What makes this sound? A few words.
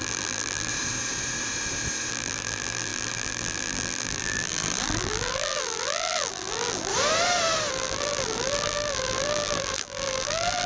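drone motors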